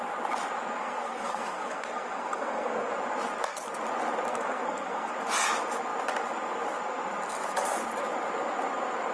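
Laptop's plastic back cover being pried open with a flat-blade screwdriver: scattered clicks and snaps as the screwdriver works the seam and the clips, the sharpest about three and a half seconds in, over a steady background hiss.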